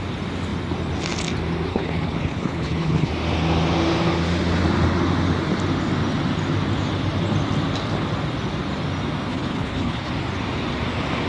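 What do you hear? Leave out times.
Steady city road traffic noise, swelling a little now and then as vehicles pass.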